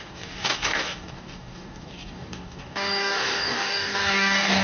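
Light handling noises and a click as molokhia leaves are stripped from their stems. About three seconds in, an immersion blender comes in running with a steady, even motor whine, chopping the leaves in a plastic jug.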